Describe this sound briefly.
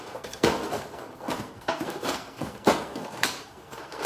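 Cardboard box and its packaging being handled: irregular rustling and scraping with sharp knocks.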